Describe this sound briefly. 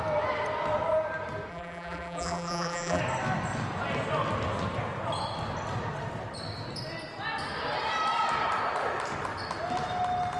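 A basketball bouncing on a hardwood gym floor, with spectators and players shouting and calling out on and off throughout, echoing in a large gymnasium.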